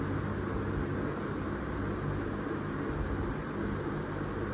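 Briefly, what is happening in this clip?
Staedtler 8B graphite pencil scratching on drawing paper in quick short strokes, a steady dry 'chik chik' scratching.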